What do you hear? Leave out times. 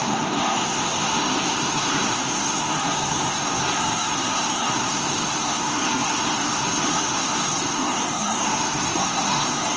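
Boeing CH-47 Chinook's twin turboshaft engines running steadily on the ground during start-up: a constant high turbine whine over a steady rushing noise.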